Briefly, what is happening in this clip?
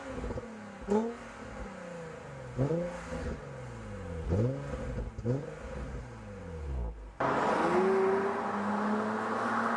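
The exhaust of a 2009 Infiniti M35's 3.5-litre V6, heard at the tailpipes as the parked car is revved again and again.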